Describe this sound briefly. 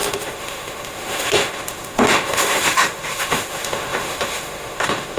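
White cardboard box handled and worked open by hand: scattered taps and knocks of cardboard.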